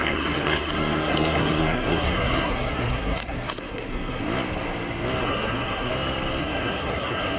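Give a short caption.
Single-cylinder four-stroke engine of a Honda CRF230F trail bike running under load at riding speed. Its note climbs and drops sharply a few times as the rider shifts gears and works the throttle.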